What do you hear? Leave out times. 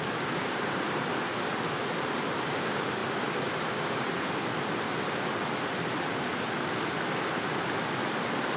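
Fast, shallow river water rushing and churning steadily, an even running-water noise.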